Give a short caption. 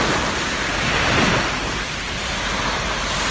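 Small sea waves breaking and washing up a pebble beach.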